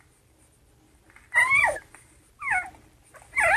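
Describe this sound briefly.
Nursing puppies whimpering and crying at their mother's teats.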